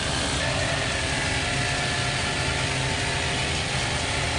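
Pressure washer running: a steady motor and pump hum under the hiss of the water jet rinsing foam off a van's bodywork.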